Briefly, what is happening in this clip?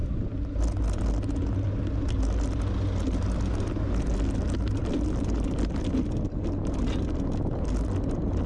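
Riding noise from a bicycle-mounted camera: a steady wind rumble on the microphone and tyre noise over rough, patched asphalt. Frequent small clicks and rattles come from the bike jolting over the bumps.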